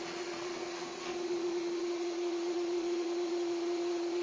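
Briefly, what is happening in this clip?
Canister vacuum cleaner running with a steady motor whine while its hose nozzle is worked over fabric sofa upholstery. The suction hiss swells and eases as the nozzle moves across the cushions.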